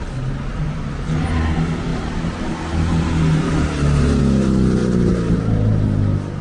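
A car's engine running as it drives past on the street alongside, swelling to its loudest about halfway through with a sweeping change in pitch, then easing off.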